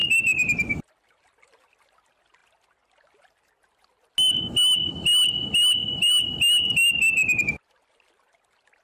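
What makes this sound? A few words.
cuckoo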